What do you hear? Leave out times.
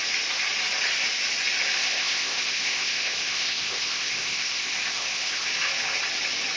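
Galunggong (round scad) frying in hot oil in a wok, a steady sizzling hiss as the fish browns.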